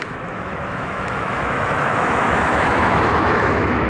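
A car driving past on the street, its rushing tyre and engine noise swelling as it nears, peaking about three seconds in, then easing slightly.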